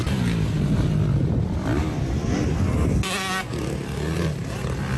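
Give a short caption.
Motocross bikes racing on the track, their engines revving up and falling away again and again as riders accelerate, jump and pass.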